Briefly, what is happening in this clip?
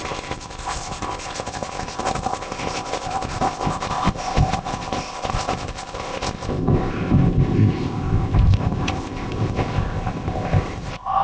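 Hand cleaning of car upholstery and interior trim: a spray bottle of cleaner squirted and a cloth rubbed back and forth over carpet, seat and headliner. There are several short sections with brief breaks between them.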